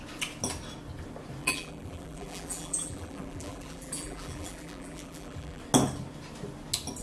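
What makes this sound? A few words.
cutlery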